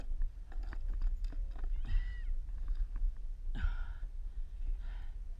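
Wind rumbling on the camera microphone, with knocks and splashes as a fish is hauled aboard a plastic kayak. Two short, high cries about two and three and a half seconds in.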